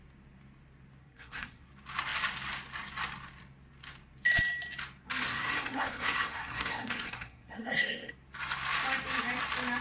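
A spoon scooping tapioca pearls from a plastic tub and dropping them into a tall glass of ice cubes: scraping and rattling in several stretches, with a sharp ringing clink against the glass about four and a half seconds in and another shorter one near the end.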